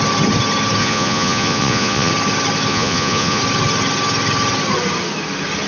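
Diesel engine of a Hitachi KH150 crawler crane running steadily, with a steady whine over it. The whine stops about four and a half seconds in, and the sound swells briefly near the end.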